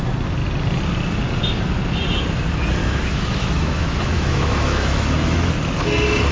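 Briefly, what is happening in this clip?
Motorcycle engine running at low speed in slow city traffic, heard close from a helmet-mounted camera, with a few short high beeps from the surrounding traffic.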